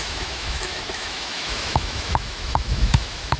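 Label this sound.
mortar and pestle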